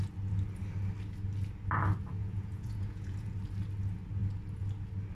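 Fingers scooping soft grated boiled carrot off a china plate and patting it onto plastic wrap, with one sharp knock about one and a half seconds in, over a steady low hum.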